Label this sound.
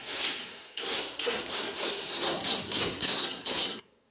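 scraping tool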